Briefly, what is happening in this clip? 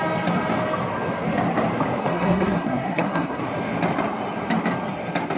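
San Diego Trolley Siemens SD100 light-rail train at a platform.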